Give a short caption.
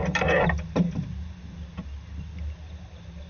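A few sharp knocks and a short clatter of gear against an aluminum boat, as a landing net is grabbed during a fish fight, over a steady low rumble.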